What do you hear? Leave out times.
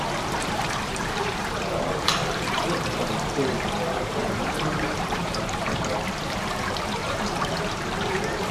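Indoor swimming pool ambience: water steadily trickling and lapping into the pool's overflow gutter grate, with faint distant voices echoing in the hall.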